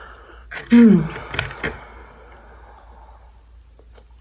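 A woman's short voiced sigh about a second in, falling in pitch and trailing off into a breathy exhale, with a few faint mouth clicks.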